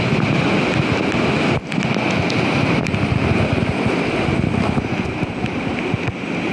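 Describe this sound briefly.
The River Greta in flood, fast brown water rushing and churning around tree trunks in a steady roar, with wind buffeting the microphone. A few light clicks sound over it.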